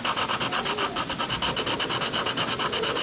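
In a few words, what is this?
colored pencil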